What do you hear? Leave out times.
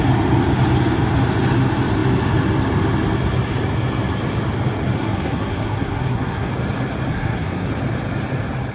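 Claas Lexion 530 combine harvester running as it harvests, a steady mechanical drone with a low engine hum. It grows slowly fainter as the machine pulls away.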